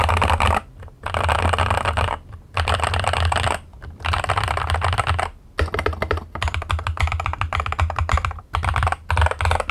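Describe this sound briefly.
Typing on an Epomaker Brick 87 mechanical keyboard with Epomaker Wisteria linear switches and PBT keycaps. Short fast bursts of keystrokes come with brief pauses.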